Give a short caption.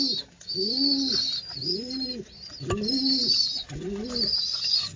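Pigeon squabs being fed beak-to-beak by a parent pigeon.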